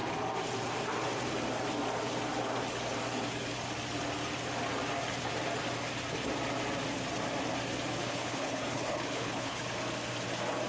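Steady rushing of running water, such as a fountain or pump-fed stream, with a low steady hum underneath.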